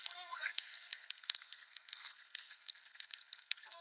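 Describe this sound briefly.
Bicycle rolling fast over a dirt forest path, its tyres crackling over grit and leaves and the frame rattling.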